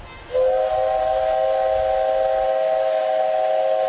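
Steam locomotive whistle giving one long, loud blast that starts about half a second in, with steam hissing behind it: a departure whistle as the train prepares to pull out.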